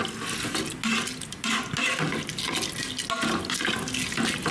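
Black plastic spoon stirring rice, chorizo and peppers in chicken stock in an electric pressure cooker's inner pot, with irregular scrapes and a few sharp knocks against the pot. Under it a low sizzle from the hot pot, quieted by the added stock.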